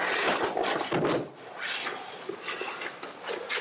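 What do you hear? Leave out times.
Cloth rustling and feet scuffing on a padded mat over a steady noisy background.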